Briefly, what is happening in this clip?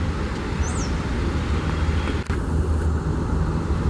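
ALCO WDM3A diesel locomotive (ALCO 251 V16 engine) approaching from a distance.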